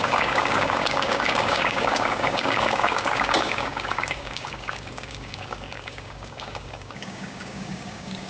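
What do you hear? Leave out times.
Cabbage leaves cooking in a little water in a lidded frying pan: a crackling sizzle with scattered pops.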